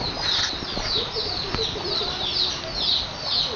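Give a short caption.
Birds chirping.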